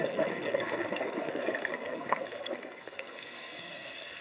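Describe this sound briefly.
Scuba diver breathing through a regulator underwater.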